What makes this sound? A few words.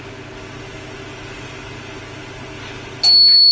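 microwave oven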